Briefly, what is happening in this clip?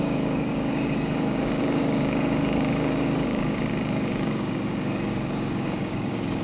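Motorcycle engine running at low speed.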